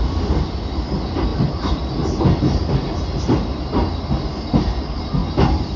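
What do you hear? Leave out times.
Running noise inside a JR East E233-7000 series electric train car: a steady low rumble with repeated wheel clacks over rail joints.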